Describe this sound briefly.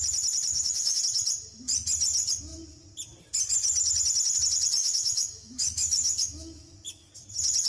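Male olive-backed sunbird singing.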